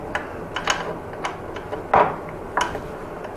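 Light metallic clicks and taps as an Allen-head bolt is worked by hand through a motorcycle's rear suspension linkage, with one sharper knock a little over one and a half seconds in.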